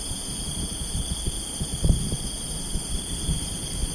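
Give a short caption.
A steady high-pitched drone of several whining tones, like an insect chorus or electrical whine, under scattered soft bumps and knocks from the phone being handled.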